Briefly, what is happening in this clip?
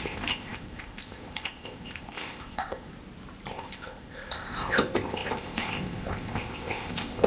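Close-miked eating of spicy noodles in broth: slurping, chewing and sipping, with a metal fork and a wooden spoon tapping and scraping a ceramic bowl. It opens with a loud slurp of noodles.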